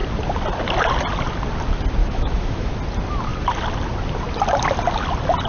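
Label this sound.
sea waves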